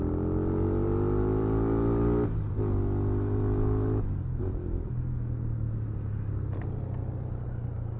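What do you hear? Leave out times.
Yamaha Scorpio's single-cylinder four-stroke engine running under way in traffic.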